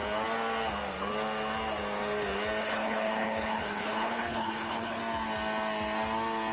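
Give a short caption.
O.S. GT22 single-cylinder two-stroke gasoline engine of an RC Slick 540 aerobatic plane running in flight.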